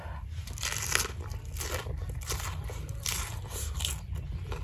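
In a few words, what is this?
chewing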